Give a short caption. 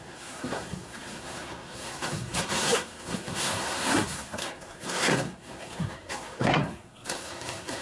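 A cardboard shipping box being opened by hand: the flaps scrape and rustle, with a few louder knocks as contents are handled and lifted out.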